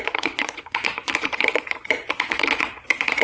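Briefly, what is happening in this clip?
Typing on a KBD67 Lite R2 mechanical keyboard with stock TKC Banana Split linear switches, a polycarbonate plate, case and plate foam, and SA-profile keycaps. Fast runs of deep, thoccy keystrokes come in bursts, with brief pauses between them.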